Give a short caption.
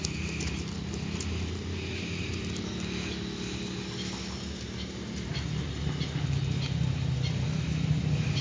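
Domestic cat purring steadily while being stroked, a low fluttering hum.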